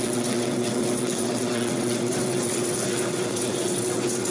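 Treadmill running with a steady motor hum, and a Jack Russell terrier's paws lightly ticking on the moving belt as it walks.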